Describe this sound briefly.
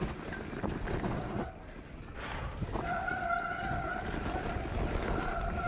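Mountain bike riding downhill on a wet dirt trail: the rumble and rattle of tyres and frame over the ground, mixed with wind on the microphone.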